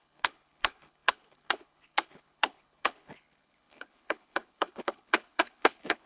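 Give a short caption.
Repeated chopping strokes of a blade into a weathered wooden board, shaping it into a paddle.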